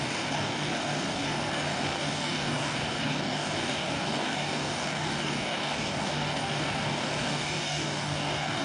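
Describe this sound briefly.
Twin jet engines of a Boeing 737 airliner running steadily at taxi power.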